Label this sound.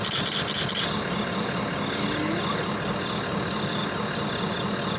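vehicle engine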